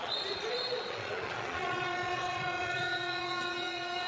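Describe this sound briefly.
Handball game sound from a packed arena: crowd noise with a ball bouncing on the court.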